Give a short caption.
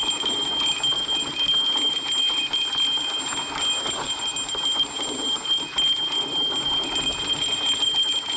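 Growler mountain bike clattering over rough sandstone, its tyres crunching on rock and grit while the frame, chain and components rattle and knock in an irregular stream. A thin steady high whine runs underneath.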